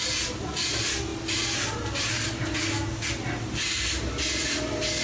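Mühle R41 double-edge safety razor scraping short stubble off a lathered scalp: a run of short rasping strokes, about two a second.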